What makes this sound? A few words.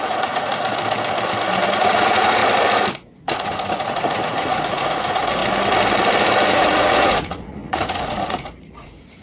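sewing machine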